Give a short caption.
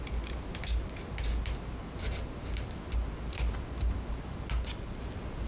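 Small scissors snipping through several layers of folded printed paper: sharp snips at irregular intervals.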